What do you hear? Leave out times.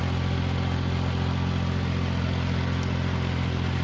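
Diesel engine of a xe cày farm truck running steadily, a constant low drone with no change in engine speed.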